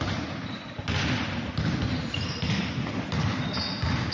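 Basketball dribbled on a wooden gym floor: a series of bounces, one loud bounce about a second in. Short sneaker squeaks near the end.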